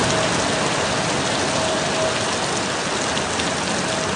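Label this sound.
rain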